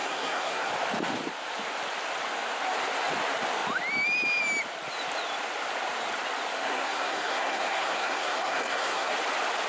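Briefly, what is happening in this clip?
Shallow river running over stones, a steady rushing of water.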